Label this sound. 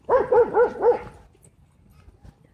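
dog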